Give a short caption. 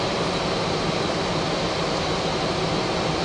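Steady flight-deck noise of a Boeing 757 in flight: an even rush of air with a low hum and a faint high whine underneath.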